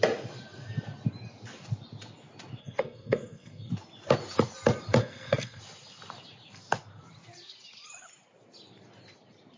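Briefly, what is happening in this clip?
Meat cleaver chopping raw meat on a wooden log chopping block, mincing it by hand.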